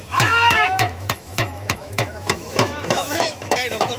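A drum beaten in a steady, fast rhythm of sharp strokes, about three a second, with people's voices calling out over it.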